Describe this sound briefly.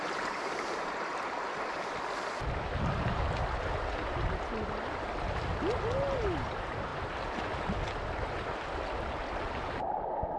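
Steady rush of a shallow creek running over cobbles.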